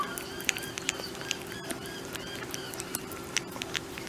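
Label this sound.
fruit bat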